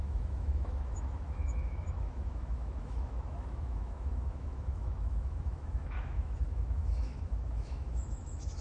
top of hill inside city, distant skyline sounds spring time
top of the archery hill in prague 4, recording the skyline of the city using the a-b stereo microphone technique
spring, hill, afternoon, skyline, city, outdoor, nature, town, prague, field-recording